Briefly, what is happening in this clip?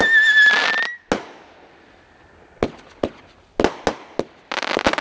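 World Class 'Say What???' consumer firework cake firing its shots: a string of sharp bangs.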